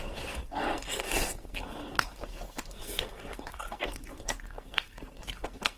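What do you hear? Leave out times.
Close-miked eating of braised bone-in meat that is full of tendon.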